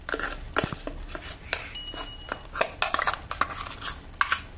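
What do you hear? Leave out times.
Steel spoon clicking and scraping against a cooking pot as ground coconut paste is scooped out and spread onto cooked papaya.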